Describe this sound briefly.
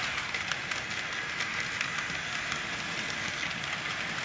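KATO N-gauge 205 series model train running along the track: a steady whir with scattered light clicks.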